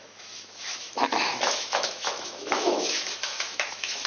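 Shoe steps and a wooden push broom knocking and brushing on a hard floor in irregular strokes, as someone dances with the broom.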